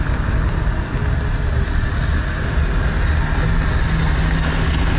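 Steady low rumble of outdoor city noise, with a faint steady hum joining about three and a half seconds in.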